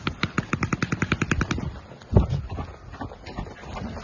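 Paintball marker firing a rapid string of shots, about ten a second, for a little over a second and a half. A single heavy thump follows about two seconds in.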